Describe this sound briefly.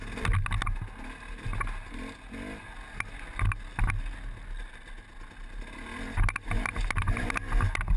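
KTM 250 EXC two-stroke enduro motorcycle ridden over rough dirt trails, heard through a helmet-mounted camera. The engine runs under wind buffeting and constant knocks and rattles from the bumps, easing off in a couple of quieter stretches.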